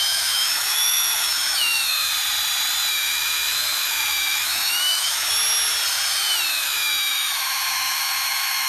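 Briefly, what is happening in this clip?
Cordless drill boring a hole down through hard-packed ground and layered sedimentary rock, its battery starting to die. The motor runs without a break, its pitch dipping and recovering again and again as the bit works through each rock layer.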